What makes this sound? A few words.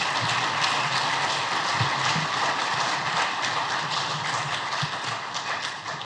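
applause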